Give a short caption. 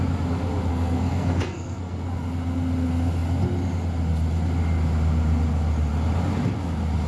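JCB crawler excavator's diesel engine running steadily under load as the machine travels on its tracks.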